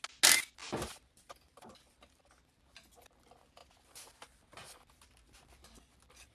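A few sharp metallic clicks in the first second, then faint scattered taps and scrapes of a screwdriver levering at the drive flange of a Land Rover Series III rear hub. The half shaft is binding instead of sliding out, probably broken at the differential splines.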